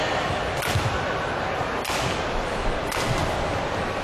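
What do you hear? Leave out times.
Badminton rally.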